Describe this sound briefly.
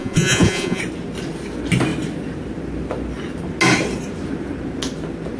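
Metal fork clinking and scraping against a frying pan and a plastic cutting board while strips of cooked turkey bacon are lifted out: a handful of separate clinks and clacks.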